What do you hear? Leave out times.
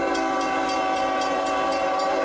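Mechanical railroad crossing bell ringing in fast, even strokes. A diesel locomotive horn sounds the grade-crossing warning over it.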